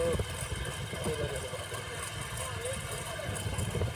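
Honda SP125 motorcycle's single-cylinder four-stroke engine running steadily while riding at about 32 km/h, heavy with wind rumble on the phone microphone. A brief steady tone sounds right at the start.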